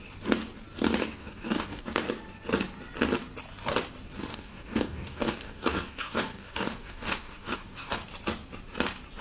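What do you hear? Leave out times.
Hard crushed ice being crunched between the teeth.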